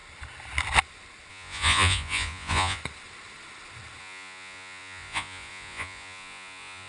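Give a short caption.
Whitewater rapids rushing steadily, broken by irregular bursts of splashing and knocks against the kayak-mounted camera.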